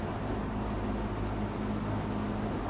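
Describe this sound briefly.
Steady machine drone with a low hum.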